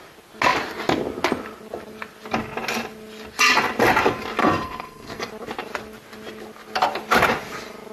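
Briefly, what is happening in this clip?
Metal clanks, clicks and scrapes of hand tools and parts being worked at a car's front brake caliper and wheel hub, coming in four short clusters over a faint steady hum.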